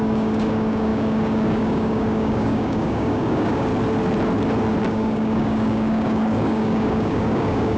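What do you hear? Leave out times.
Running noise of a 103 series electric train heard from inside the car, moving at a steady speed between stations: even rumble of wheels on rail with a steady low hum and a fainter higher tone that hold the same pitch throughout.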